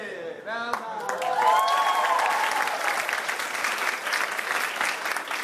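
A group of young people's voices calling out with falling pitch, then cheering, and from about one and a half seconds in, many hands clapping in steady applause.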